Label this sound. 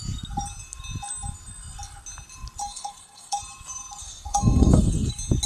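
livestock bell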